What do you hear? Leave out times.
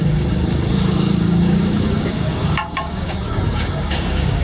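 Steady low rumble under a few sharp metal clinks of a steel spatula on a flat griddle where chowmein vegetables are being cooked.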